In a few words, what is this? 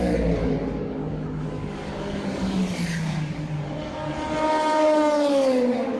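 race car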